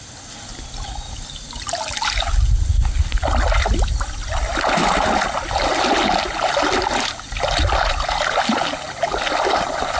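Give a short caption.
Lake water splashing and trickling in irregular bursts, as from water being stirred and dripping off a net or boat.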